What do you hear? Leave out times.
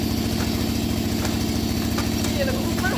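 An engine idling steadily, a fast, even low rumble that does not change.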